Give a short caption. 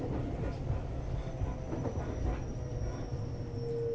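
Interior running sound of a JR West 521 series electric train: wheel and rail rumble with the motors' whine falling steadily in pitch as the train slows.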